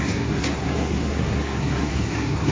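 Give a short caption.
Mahindra Arjun 605 tractor's diesel engine running steadily under load, hauling double trailers full of sugarcane through mud. A few short sharp clicks sound over the engine.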